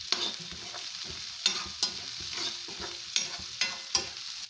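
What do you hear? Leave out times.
Green peas frying with a steady sizzle in hot oil in a metal kadhai, while a metal spatula scrapes and clinks against the pan as they are stirred.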